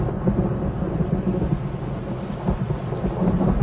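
TV drama soundtrack ambience: a continuous low, thunder-like rumble with a rain-like hiss over it.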